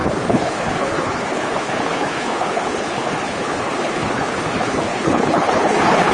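Seawater rushing and breaking over the bow of a submarine running on the surface, with wind on the microphone, as a steady rush.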